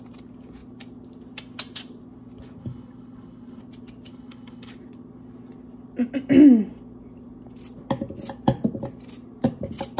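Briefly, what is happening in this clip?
Potatoes being peeled with a kitchen knife: faint scrapes and small clicks over a steady low hum.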